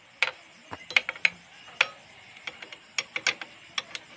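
Ratchet wrench clicking in short, irregular strokes, with quick clusters of sharp clicks, as it works the mounting bolt of a motorcycle exhaust muffler.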